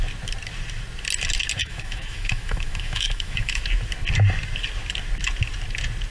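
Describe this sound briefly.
Metal carabiners and a rope descender on a climbing rope clinking and rattling as they are handled, with irregular clicks and scraping throughout.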